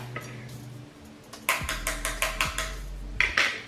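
Makeup brush tapped against the hard edge of an eyeshadow palette to knock off excess powder: a quick run of about eight sharp clicks, then one more near the end.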